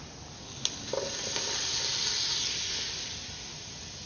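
Onions, leeks and squash sizzling as they sauté in a hot pan. After a light click just under a second in, the sizzle swells, then slowly fades.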